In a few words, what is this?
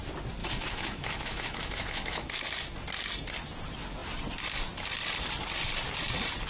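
camera shutter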